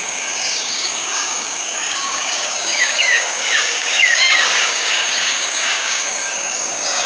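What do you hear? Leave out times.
Tropical rainforest dawn chorus: many birds chirping and whistling over a steady high-pitched insect drone.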